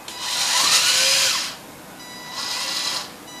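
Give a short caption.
Electric motor and gearing of a 1/14 LESU H13ix hydraulic RC road roller whirring as it drives in reverse.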